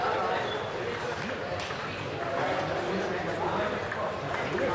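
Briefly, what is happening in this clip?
Table tennis balls clicking on tables and bats in rallies at several tables, the ticks coming irregularly and overlapping, over a hubbub of voices in a large hall.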